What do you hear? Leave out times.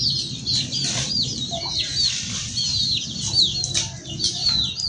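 Desi chicks peeping constantly in short, high, falling chirps, with a hen's occasional clucks and a few sharp clicks.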